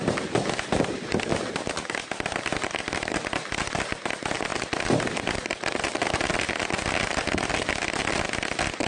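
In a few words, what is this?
firecrackers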